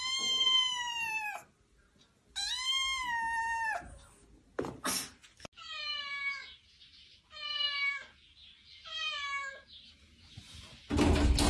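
A kitten meowing twice in long, high cries. After a few clicks come three shorter, lower cries that fall in pitch, and near the end a loud knock and rustle.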